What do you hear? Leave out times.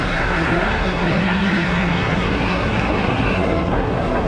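Motorcycle being ridden at road speed: heavy wind noise on the microphone over a steady engine note.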